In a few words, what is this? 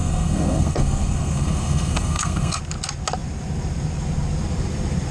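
truck engine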